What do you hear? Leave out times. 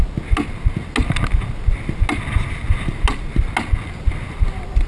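Paintball markers firing scattered single shots.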